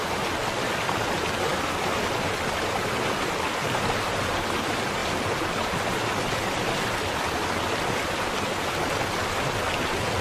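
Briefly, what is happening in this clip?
Shallow river running over a stony bed: a steady, even rush of flowing water.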